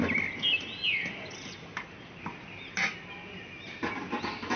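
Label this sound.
kitchen sounds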